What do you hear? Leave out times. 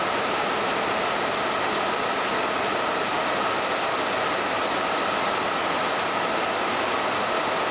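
Velvet tape needle loom running at production speed: a steady, unbroken mechanical din with a constant high tone running through it.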